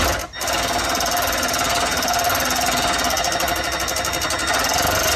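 Cordless Milwaukee power tool running on a bolt: a short burst, then a long steady run with a fast even rattle, backing out a bolt to lower the fuel tank.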